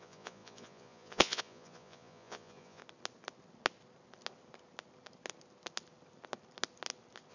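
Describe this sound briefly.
Campfire crackling: irregular sharp snaps and pops from the burning wood, with a few louder pops scattered through.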